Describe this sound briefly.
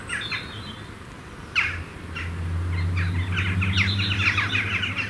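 A flock of crows cawing over and over, harsh calls overlapping one another.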